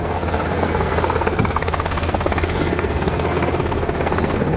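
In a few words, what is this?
engine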